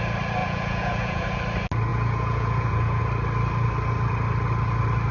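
An engine running steadily with a low drone and a thin constant whine, broken by a brief cut about one and a half seconds in, after which the drone carries on a little louder.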